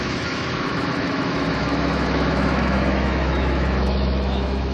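A motor vehicle engine running steadily with a low hum, growing a little louder midway and easing off near the end.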